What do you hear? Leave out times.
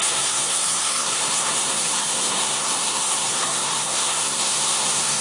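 A Neva MB-2 walk-behind tractor's small petrol engine running steadily under load while its Zarya rotary disc mower cuts through tall, thick grass and weeds.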